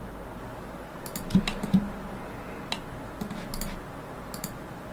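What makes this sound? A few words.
computer mouse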